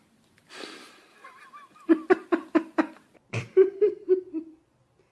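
A person laughing: a quick run of 'ha' bursts, about five a second, then after a brief pause a second, shorter run.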